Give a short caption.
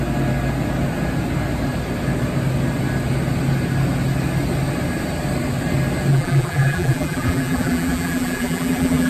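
Mazak Nexus 510C vertical machining center running under power.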